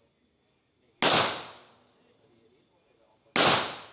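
Two gunshots about two seconds apart, each sharp crack trailing off in a short echo.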